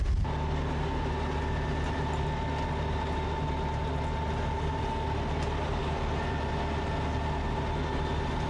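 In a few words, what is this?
tractor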